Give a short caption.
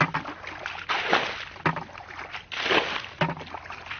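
Water being bailed out of a shallow muddy ditch with a plastic bucket.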